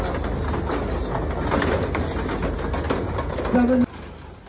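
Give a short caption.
Busy fairground crowd noise: many people chattering at once with clatter.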